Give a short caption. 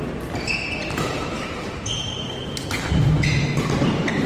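Badminton doubles rally.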